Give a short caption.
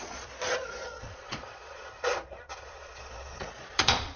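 Irregular knocks, scrapes and creaks of someone moving on old wooden floorboards and against board walls.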